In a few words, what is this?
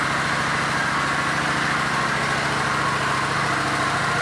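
motorcycle engine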